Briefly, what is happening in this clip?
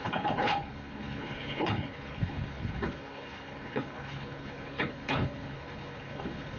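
Irregular metal clicks and knocks from a replacement inner tie rod being handled and slid into place on a Ford F-150's steering rack, over a steady low hum.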